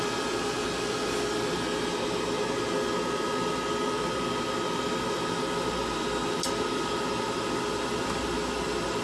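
Steady fan noise with a faint steady whine from the DragonMint T1 bitcoin ASIC miner's cooling fans, running at about 45% speed inside a soundproofed enclosure. A single sharp click about six and a half seconds in.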